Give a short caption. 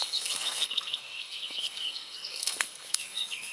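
Woodland songbirds singing.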